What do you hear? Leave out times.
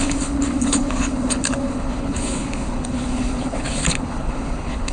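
The hard clear plastic box of an iPod Touch is handled and its lid lifted off: light scattered clicks and scrapes of plastic.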